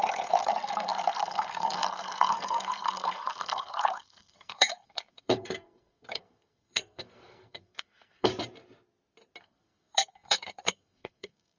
Pouring water from jug
drip, dripping, drop, drops, giessen, giesskanne, jug, kanne, liquid, por-out, pour, pouring, rain, raining, shower, splash, wasser, water, watering-can, wet